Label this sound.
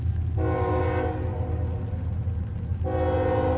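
train horn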